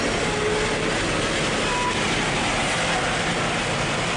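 Heavy tractor-trailer running at low speed, a steady rumble of diesel engine and rattling chassis noise heard from the cab.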